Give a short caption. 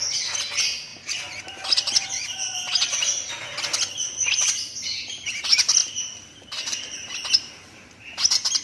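Young lovebird chick calling over and over in a rapid run of short, high, rasping chirps, the food-begging calls of a nestling.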